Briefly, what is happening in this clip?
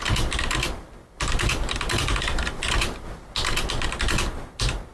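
Typing on a computer keyboard: faint runs of quick key clicks, broken by short pauses.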